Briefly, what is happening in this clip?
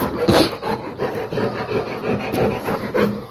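A Rottweiler panting quickly and steadily while it works a rubber ball along a tiled floor, with a few sharp knocks along the way.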